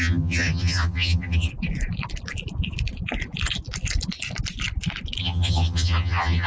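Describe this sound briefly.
A kitten chewing and biting a strip of raw beef held on chopsticks, close to the microphone: a rapid, irregular run of clicks and smacks.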